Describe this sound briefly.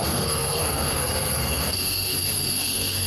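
Chickens clucking and a chick cheeping in short separate calls.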